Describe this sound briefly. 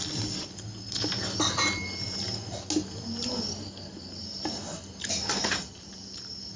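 Close-up eating sounds: chewing and wet lip smacks, with scattered sharp clicks, as a mouthful of rice and fish curry eaten by hand is chewed, over a low steady hum.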